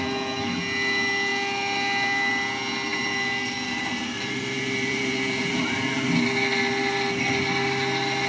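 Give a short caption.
Langmuir Systems MR-1 gantry CNC mill's spindle at 8,000 RPM driving an end mill through a full-width slot in aluminum: a steady pitched machining tone over the cutting noise.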